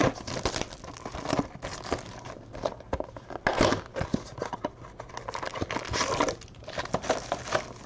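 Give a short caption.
Clear plastic shrink-wrap crinkling and tearing as it is pulled off a cardboard box of trading cards, with the box and its packs handled. A few sharp knocks stand out.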